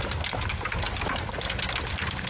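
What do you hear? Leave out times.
Pork belly deep-frying in hot oil in a disposable aluminum tray: steady sizzling with dense rapid crackles and pops over a low rumble, as the skin crisps.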